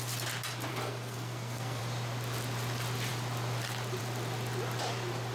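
A loud, steady low hum, with a few light clicks and taps of bamboo skewers being handled on a stainless-steel counter.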